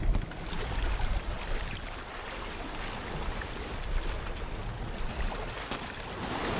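Sea water rushing and splashing along the hull of a sailboat under way offshore, swelling louder near the end.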